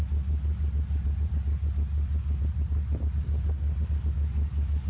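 Motor yacht's engines running steadily under way, a heavy low drone with a fast, even pulse.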